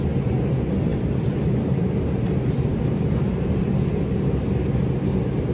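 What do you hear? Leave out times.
R142 subway car running on elevated track, heard from inside.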